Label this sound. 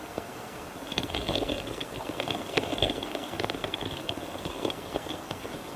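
longhorn beetle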